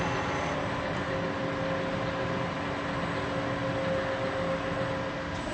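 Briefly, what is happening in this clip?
CNC heavy-duty lathe running.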